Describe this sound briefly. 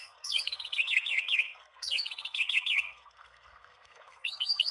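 White-rumped shama (murai batu) singing loudly: fast machine-gun-like trains of repeated notes ('tembakan') mixed with whistled glides and trills, in phrases broken by short pauses, over a faint steady hiss.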